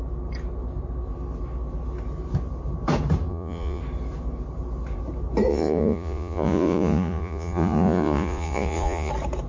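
Dishes and utensils clinking and being handled while iced coffee is made, over a steady low hum. There are two sharp clinks about two and a half seconds in, then a run of handling noises in the second half.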